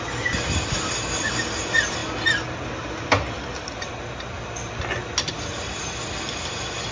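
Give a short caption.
Lathe running steadily while a hand file is held against the spinning cast-iron brake disc, giving short squeaky scrapes.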